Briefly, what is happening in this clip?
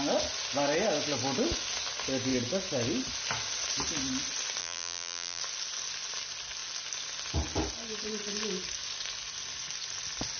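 Food frying in hot oil in a pan, sizzling steadily.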